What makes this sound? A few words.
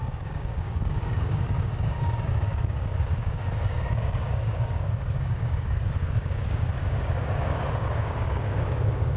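jet airliner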